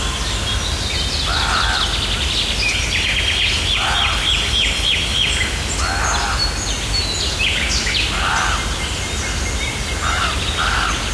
Forest Day Atmos
Forest with birds - Atmosphere
Recorded with:
Rode NTG3
Tascam DR40X
If you use this. Please tag me!